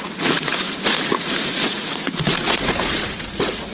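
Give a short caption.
Plastic rubbish bags crinkling and rustling as gloved hands rummage through them, with scattered knocks and clinks from the bottles and cans inside.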